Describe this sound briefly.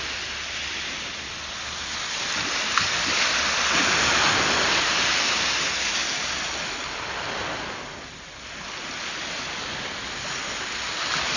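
Small sea waves breaking and washing up a pebble beach.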